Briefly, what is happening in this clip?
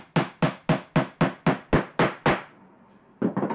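A hammer driving a nail into a wooden frame.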